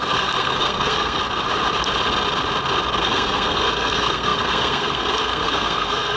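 Riding a Kawasaki Versys-X 250 on a rain-wet road: steady wind rush and engine hum with tyre hiss from the wet tarmac, and a few faint ticks. The sound eases slightly near the end.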